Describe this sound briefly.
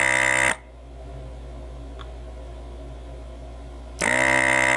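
Electric desoldering gun's vacuum pump buzzing in short bursts as its trigger sucks molten solder out of circuit-board joints.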